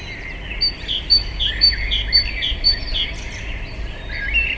04:30 Brno, Lužánky
(remote microphone: AOM5024/ IQAudio/ RasPi2)